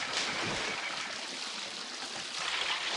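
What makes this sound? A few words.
splashing water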